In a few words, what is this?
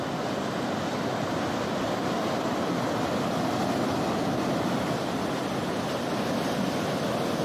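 ocean surf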